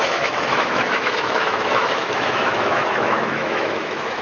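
Piston fighter's Pratt & Whitney R-2800 radial engine running loud and steady as the aircraft flies overhead, fading a little near the end.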